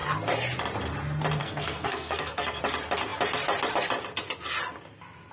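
Slotted steel spatula scraping and clinking against a steel kadhai while stirring a wet, freshly watered masala paste, with irregular scrapes and knocks that stop about four and a half seconds in.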